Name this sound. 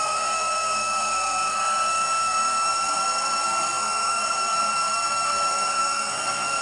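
drone motors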